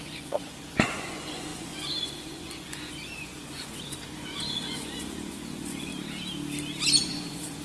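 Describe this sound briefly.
Birds chirping and calling throughout, many short high calls scattered over a steady low hum.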